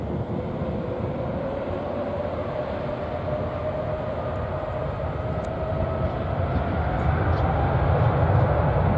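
Twin-engine widebody airliner's jet engines spooling up to takeoff thrust, heard from behind: a whine rising steadily in pitch over a low rumble that grows louder toward the end.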